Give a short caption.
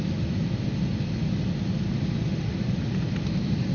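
Cabin noise inside an Airbus A321 taxiing on the ground: a steady low rumble and hum from the engines at taxi power and the cabin air, even in level throughout, with a few faint ticks from the cabin.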